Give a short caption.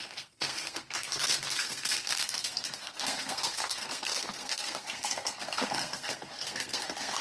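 A few light clicks and taps.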